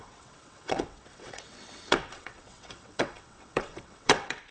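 Plastic housing of an electric chainsaw being handled during reassembly: about five sharp clicks and knocks, roughly a second apart, the loudest near the end.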